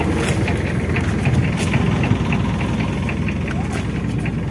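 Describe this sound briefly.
Mahindra 475 tractor's diesel engine running with a steady low rumble and a light, regular ticking, slowly growing fainter.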